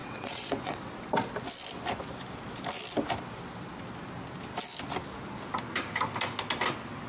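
Hand ratchet tightening a hose clamp at the throttle body. The ratchet clicks in four short runs about a second apart, then gives a string of separate clicks near the end.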